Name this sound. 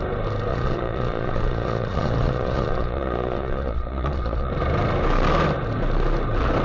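ATV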